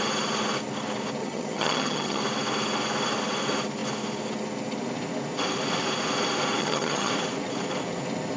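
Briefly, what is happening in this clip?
Atlas 10-inch metal lathe running with a steady hum while a lathe tool turns the nose taper on a 3C collet blank.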